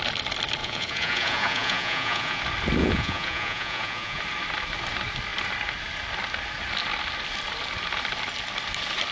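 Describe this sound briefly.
Wind buffeting the microphone of a camera on a moving mountain bike, with tyre and rattle noise from the rough lane.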